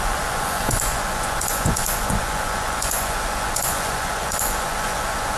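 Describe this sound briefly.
Computer mouse clicks and a few keyboard keystrokes, short and irregularly spaced, many times over. A steady background hum runs underneath.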